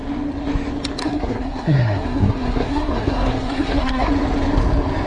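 Wind and rolling noise on a GoPro's microphone during a mountain-bike ride: a steady rush with a constant hum under it and a brief falling tone about two seconds in. It cuts off suddenly near the end.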